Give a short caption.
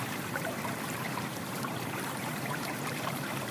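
Steady rushing noise, like a stream of running water, at an even level with no breaks.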